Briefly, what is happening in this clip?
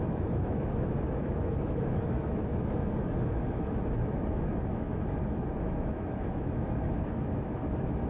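Rapid Marine Liner train running at speed, heard from inside a passenger car: a steady rumble of wheels and running gear on the rails.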